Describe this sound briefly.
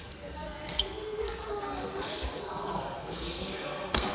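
Soft volleyball rally in a reverberant gym hall: repeated short slaps of hands hitting the light rubber ball.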